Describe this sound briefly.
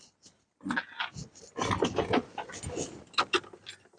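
Keys jangling, with scattered clicks and knocks in several short bursts, as the truck's ignition key is handled just before a start.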